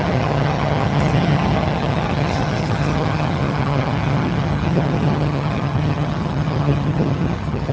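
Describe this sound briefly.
Passenger coaches of a heritage excursion train rolling past at speed.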